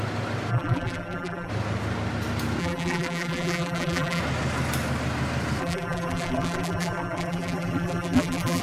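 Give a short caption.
CC 201 diesel-electric locomotive passing close by at low speed as it departs with a train of retired electric multiple-unit cars.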